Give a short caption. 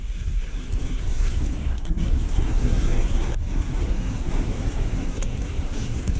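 Wind buffeting the action camera's microphone, mixed with the rattle and rolling of mountain-bike tyres over dirt and fallen leaves on a downhill run.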